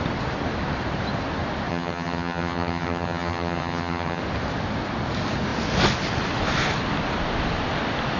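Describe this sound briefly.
Steady wind noise buffeting the microphone.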